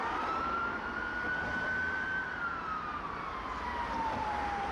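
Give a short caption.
Fire engine siren: a short rising wail.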